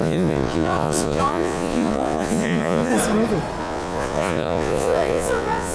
Woodfield Mall, Schaumburg, IL, USA - Santa, Christmas Eve
24 December, ~18:00